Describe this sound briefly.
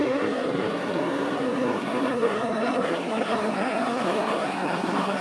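Engine sound of a radio-controlled Komatsu wheel loader, a simulated diesel from its sound module.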